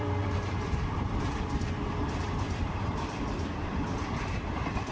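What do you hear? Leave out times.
Passenger train passing at speed.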